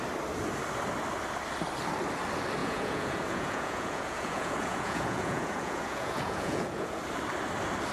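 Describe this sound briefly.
Small Black Sea waves breaking close by and washing up over a sandy shore: a steady rush of surf.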